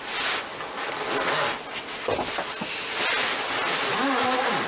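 Zipper being pulled along the fabric of a Kinderkraft Joy travel cot, a buzzy rasp in several strokes amid fabric rustling, with one sharp click about two seconds in.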